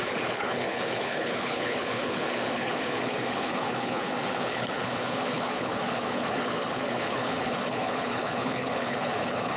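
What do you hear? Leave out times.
Propane torch on a small blue cylinder burning with a steady hiss.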